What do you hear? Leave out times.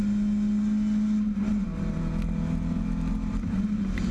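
Ford Escort RS 2000 race car's engine running hard, heard from inside the cabin, its pitch dropping and picking up again a few times as the car is driven through the course.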